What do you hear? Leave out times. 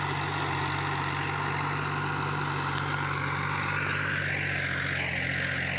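Mahindra JIVO 365 DI compact tractor's three-cylinder diesel engine running steadily under load while pulling a rotary tiller through dry soil.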